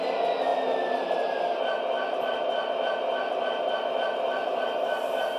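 MTH O-scale SD70ACE model locomotive's onboard sound system playing diesel locomotive sounds: a steady engine drone with a tone that falls in pitch about half a second in. From about one and a half seconds in, the bell rings about three times a second, and near the end the horn starts to blow.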